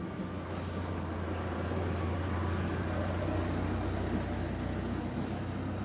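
A motor vehicle's engine running nearby: a steady low rumble that grows slightly louder through the middle and then eases.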